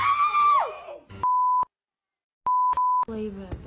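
A high-pitched cry, then a steady censor bleep tone covering a word, about a second of dead silence, and two more bleeps back to back.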